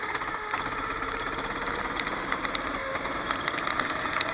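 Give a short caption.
Racing kart's engine under way.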